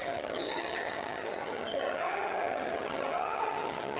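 Gymnasium sound during a high school basketball game: crowd chatter with a couple of short shouted calls, and the ball and players moving on the hardwood court.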